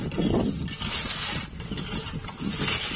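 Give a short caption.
Hand-pushed wheel weeder's blade scraping and crunching through dry, cloddy tilled soil, in uneven surges with each push.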